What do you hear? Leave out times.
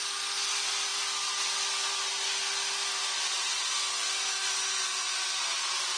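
FireFox 200 electric RC helicopter spooling up.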